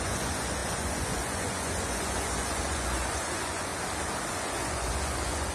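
Heavy rain pouring down on the sea and the boat, a steady even hiss.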